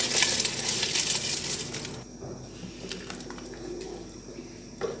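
Soaked rice poured from a container into a pot of boiling water: a rush of splashing and pattering grains for about two seconds. Then a wooden spoon stirs the rice in the pot, with a couple of knocks against the pot.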